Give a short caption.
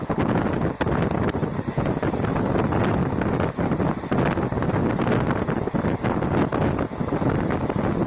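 Wind buffeting the microphone at the open window of a moving train, over the train's running noise: a loud, steady rush with irregular gusts.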